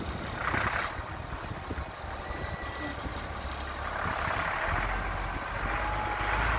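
Diesel engine of a 1999 Kenworth single-axle grain truck idling with a steady low hum that grows stronger about halfway through, under a hiss that swells a few times.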